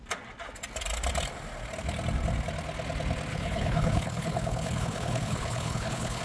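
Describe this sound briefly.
Farmall H tractor's four-cylinder engine starting.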